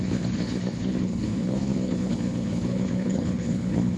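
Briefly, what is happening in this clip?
Rally car engines idling with a lumpy, throbbing sound.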